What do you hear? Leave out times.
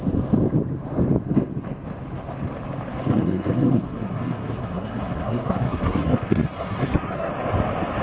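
Chaparral 220 Sunesta deck boat running at speed.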